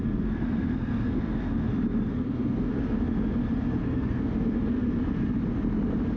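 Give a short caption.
Yamaha Viking side-by-side's single-cylinder engine running steadily under way. The drive noise is loud and even, with a faint high whine over it in places.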